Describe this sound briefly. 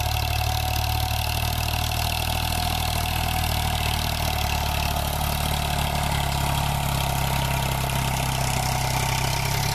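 Eicher 548 tractor's air-cooled three-cylinder diesel engine running steadily under load while pulling a disc plough through the soil.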